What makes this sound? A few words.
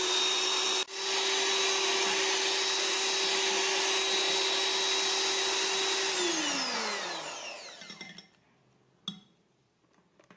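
hand mixer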